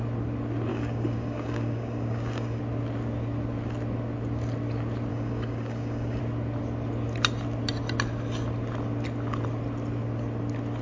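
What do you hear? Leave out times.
A person eating pomegranate arils with a metal spoon from a ceramic bowl: quiet chewing and crunching, with a few sharp clicks of the spoon against the bowl. A steady low hum runs underneath.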